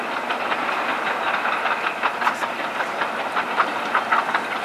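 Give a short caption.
Class 47 diesel locomotive and its coaches passing: a steady running rumble with the clickety-clack of wheels over rail joints.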